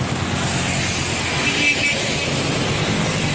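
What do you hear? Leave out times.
Motorcycles and a car passing close by on a road, their engines running with road noise.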